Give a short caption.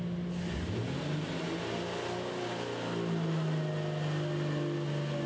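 Jeep 4.6 stroker straight-six engine running on an engine dyno.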